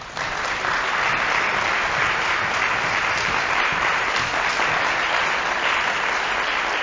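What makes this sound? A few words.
audience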